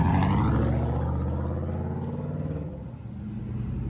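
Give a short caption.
A car's engine rumbling as the car drives slowly past close by.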